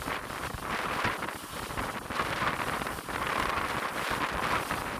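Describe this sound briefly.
Wind buffeting the microphone of a boat under way, over a steady rush of engine and water noise.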